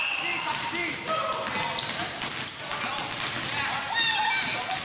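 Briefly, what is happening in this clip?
Pickup basketball on a hardwood gym floor: the ball bouncing repeatedly, sneakers squeaking in short high chirps, and players calling out, all echoing in the large gym.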